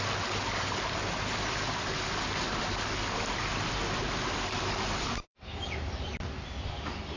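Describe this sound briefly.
Outdoor ambience.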